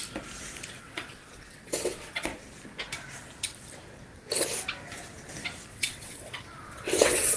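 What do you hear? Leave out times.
Close-up eating sounds: wet chewing and lip smacks, with fingers mixing rice and curry on a steel plate. Irregular sharp clicks and squelches, a few louder ones scattered through.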